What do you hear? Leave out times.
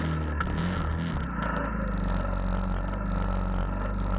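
Honda ATC 70's small single-cylinder four-stroke engine running under way, its pitch rising and falling with the throttle.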